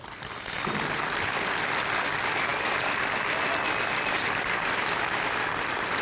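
Audience applauding: the clapping builds about half a second in, holds steady, and tapers off near the end.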